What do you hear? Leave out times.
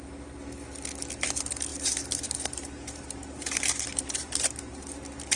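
Dry onion skin being peeled and handled: irregular papery crackles and rustles with light clicks, over a steady low hum.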